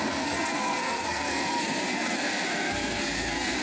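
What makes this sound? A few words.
freight train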